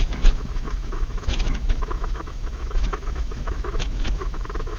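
A TWSBI Classic fountain pen's medium steel nib writing on paper: soft scratching in short, irregular strokes with brief pauses between them.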